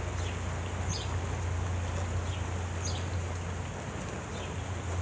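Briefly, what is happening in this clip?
Steady rain falling, a continuous hiss.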